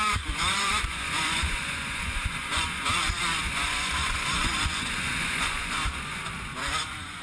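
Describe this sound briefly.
85cc two-stroke motocross bike engine being ridden hard, its pitch rising and falling over and over as the throttle is opened and closed through the gears and corners. Wind buffets the helmet-mounted microphone as a fluttering low rumble beneath it.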